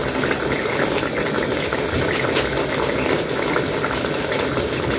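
Meat and potato curry simmering in a steel pot: a faint, steady bubbling.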